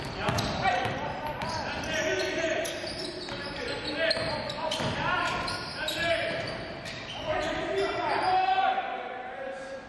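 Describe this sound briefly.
A basketball bouncing repeatedly on a wooden gym floor during play, with players' voices calling out, echoing in a large gym.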